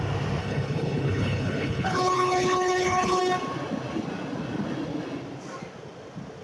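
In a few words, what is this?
train horn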